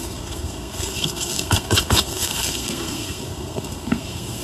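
Soft handling noises of plastic card sleeves, toploaders and card packs: a few short clicks and rustles, loudest around two seconds in, with a couple of fainter ticks later.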